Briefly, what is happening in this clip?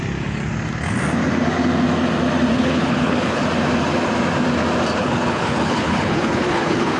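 A Maxxi Bimo 102 rice combine harvester's engine running.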